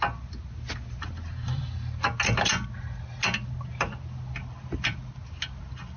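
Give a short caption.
Scattered light metallic clicks and clunks.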